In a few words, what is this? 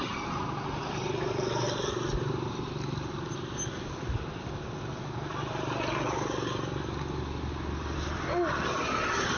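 vehicle engine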